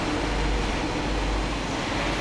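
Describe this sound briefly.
RATP MF77 metro train pulling away on steel wheels, a loud rumble with a slowly rising motor whine that fades as the train runs off into the tunnel.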